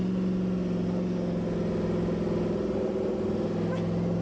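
Pontiac GTO's V8 running under way at a steady, fairly high engine speed, heard from inside the cabin. Its note dips slightly just after the start, then holds steady.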